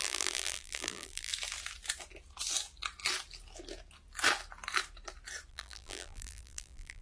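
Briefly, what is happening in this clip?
Crisp crunching of a deep-fried dumpling's wrapper being bitten and chewed, over and over.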